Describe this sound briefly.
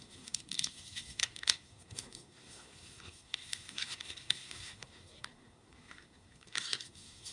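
A sheet of origami paper being folded and creased by hand: short sharp crackles and rustles in scattered bursts as fingers press and smooth the folds flat.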